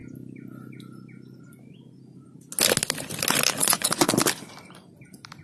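Loud crackling and rubbing from fingers handling the phone against its microphone for about two seconds, starting about two and a half seconds in. Around it, a faint low hum and faint short bird chirps.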